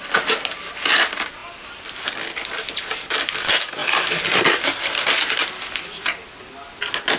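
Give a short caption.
Packing tape and plastic wrap on a cardboard box being slit with a knife and torn off, and the cardboard flaps pulled open, in irregular bursts of tearing, crinkling and sharp clicks.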